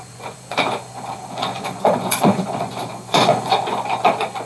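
Big Shot hand-cranked die-cutting machine in use, punching a circle out of cardstock with a metal circle die: a run of irregular clicks and knocks, the sharpest about three and a half seconds in.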